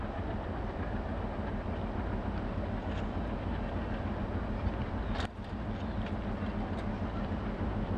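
Indian Railways WDM-2B diesel locomotive with its ALCO 251 V16 engine, working under power as it pulls its train out of the station: a steady low engine rumble and drone. A single sharp click a little past halfway.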